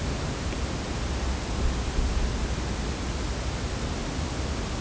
Terschelling, Oosterend - Oosterend opname 1
Its very quiet!